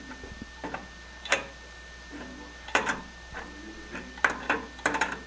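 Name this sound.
wrench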